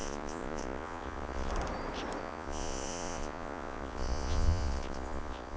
Greenham Commom cruise missle bunkers - 2009-03-25 165548 Greenham Common
2009-03-25 165548 Greenham Common - helicopters landing on former cruise missile bunkers.